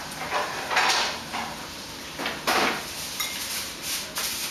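Utensils scraping and clinking against tableware as a person eats at a table: a string of short scrapes and one brief ringing clink about three and a half seconds in.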